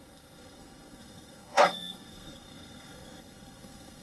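A single sharp click about two seconds in, with a faint high ringing tone trailing after it for a second or so; otherwise near silence.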